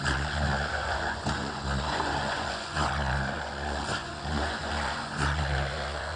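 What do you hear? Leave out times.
Align T-Rex 700 radio-controlled helicopter in flight.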